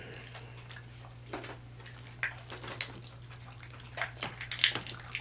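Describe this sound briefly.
People eating chicken wings and seafood boil with their hands: wet chewing and lip-smacking with many short, scattered clicks, over a steady low hum.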